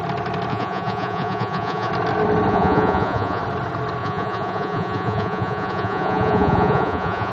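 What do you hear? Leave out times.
A boat's motor running steadily as the wooden boat moves along the river.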